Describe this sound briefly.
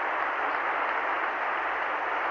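Arena crowd applauding steadily after an ice-dance performance, a dense even clapping.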